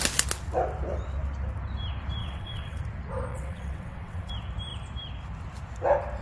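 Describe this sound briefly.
Wire live cage trap being set among leaves and brush: rustling.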